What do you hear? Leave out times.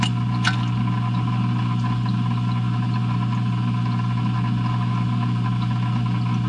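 Steady hum of an aquarium's hang-on-back filter motor running.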